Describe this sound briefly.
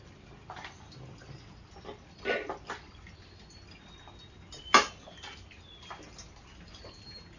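Parts of a stainless steel pet water fountain being handled and fitted together, the pump and its cover clicking into place. Scattered clicks and knocks.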